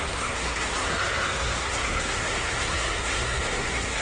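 Steady rain falling, heard as an even hiss with scattered faint ticks of drops landing.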